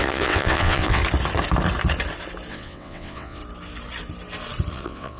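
Dug-up scrap metal from metal detecting (bits of aluminium, nails, a shotgun shell) clattering and rattling as it is shaken out of a cloth finds pouch onto a rubber car-boot mat, for about three seconds; then quieter, with a faint rustle and one small click.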